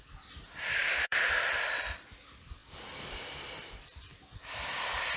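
A woman breathing audibly in and out, three long breaths paced with a kneeling exercise, the first the loudest. A single sharp click comes in the middle of the first breath.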